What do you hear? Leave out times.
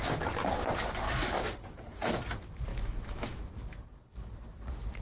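Trading card packs and their cardboard hobby box being handled.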